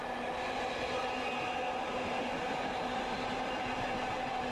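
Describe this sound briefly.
Diesel train running with a steady engine drone, even in level throughout.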